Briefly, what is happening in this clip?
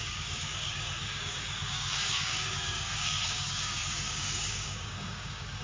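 An engine running steadily with an even low pulse, under a loud hiss.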